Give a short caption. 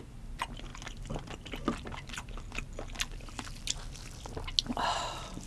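Close-miked chewing and wet mouth sounds of a person eating soft food, with scattered small clicks.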